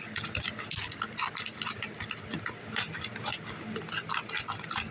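Scissors snipping through a foil-lined Calbee Shrimp Chips bag while it crinkles. The sound is a dense run of short, irregular crackles and snips, several a second.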